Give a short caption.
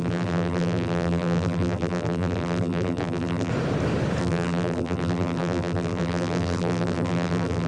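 Steady low rumble of the self-unloading lake freighter Algoma Niagara passing: engine drone mixed with the rush of water along its hull, with some wind on the microphone.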